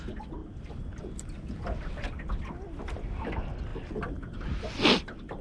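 Wind buffeting the microphone as a steady low rumble, with faint scattered ticks and a brief louder noise about five seconds in.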